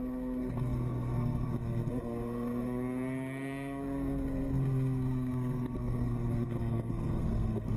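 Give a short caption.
Triumph Street Triple's three-cylinder engine running at steady revs while cruising.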